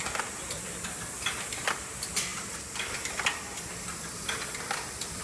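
Cellophane overwrapping machine running, its mechanism clacking in a steady rhythm about twice a second over a continuous motor hum.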